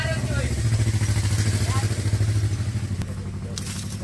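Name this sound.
vehicle engine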